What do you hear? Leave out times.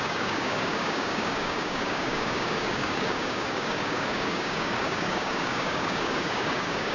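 Fast-flowing mountain stream rushing over rocks, a loud, steady rush of water.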